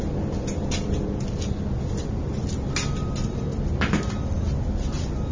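Plastic laundry basket full of clothes being carried and set down, with a few short knocks and clicks from the basket and its handling over a steady low rumble.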